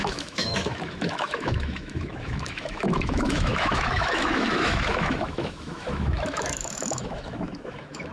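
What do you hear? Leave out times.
Sea water washing and sloshing against a fishing boat's hull in swells.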